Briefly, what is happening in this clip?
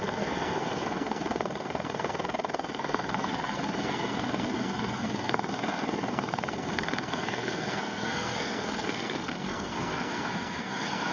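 Eurocopter EC130 helicopter's turbine engine and rotor running steadily, with a high whine over the rotor noise.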